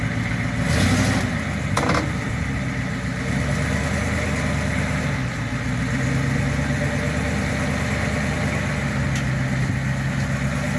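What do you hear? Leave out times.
Ford F-350 truck's engine idling and pulling at low revs as the truck is driven slowly onto a car-hauler trailer, its pitch stepping up and down a few times.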